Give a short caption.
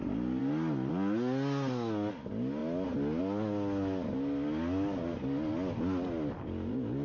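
Beta 300 two-stroke enduro motorcycle engine under load on a trail, revving up and down over and over as the throttle is worked.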